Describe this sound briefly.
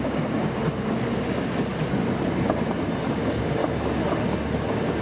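Commuter train passing on the tracks.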